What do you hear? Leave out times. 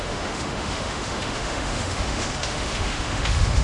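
Steady hurricane squall rain falling, with scattered drops pattering on nearby surfaces.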